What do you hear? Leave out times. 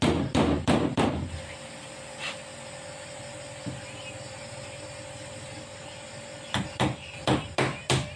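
Claw hammer driving nails into a board wall panel.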